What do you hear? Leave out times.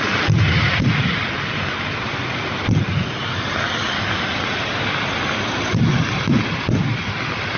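Fireworks display.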